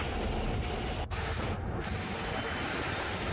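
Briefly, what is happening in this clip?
Steady rumble of a moving double-decker tour bus and city street traffic, heard from its open top deck.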